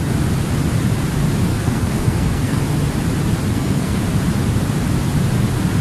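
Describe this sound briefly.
Rushing water of fast river rapids.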